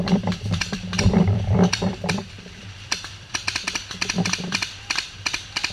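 Paintball markers firing: a run of sharp pops, several a second and fastest in the second half, over a low hum in the first half.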